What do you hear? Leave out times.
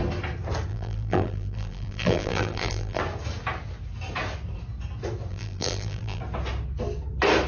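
Steel parts of a John Deere 185 lawn tractor frame knocking and clanking as the steering assembly is handled and worked loose.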